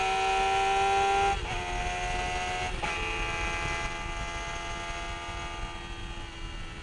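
Sport motorcycle engine at high revs, heard from onboard, its pitch climbing slowly, with two quick breaks for gear changes about one and a half and two and a half seconds in. Wind rumble on the microphone underneath.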